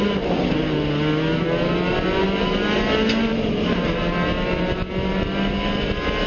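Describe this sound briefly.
Race car engine heard from inside the cockpit: held at steady revs.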